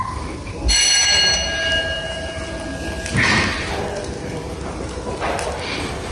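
Metal kebab skewers clanking against each other on the charcoal grill as they are handled. One strike about half a second in rings out like a bell and fades over a second or two; a shorter clank follows a couple of seconds later.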